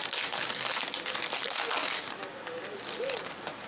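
Foil wrapper of a trading-card pack being crinkled and crumpled in the hands: a dense run of crackles that dies away a little over two seconds in.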